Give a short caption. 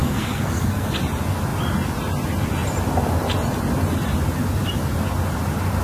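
Steady low rumble of a diesel freight locomotive's engine, with a few faint high ticks over it.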